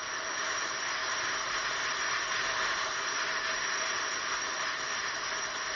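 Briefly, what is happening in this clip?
Piaggio Beverly 500 maxi-scooter cruising at road speed.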